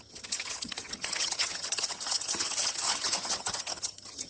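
Clear plastic zip-lock bags crinkling and rustling as they are handled, a steady run of small crackles that stops suddenly near the end.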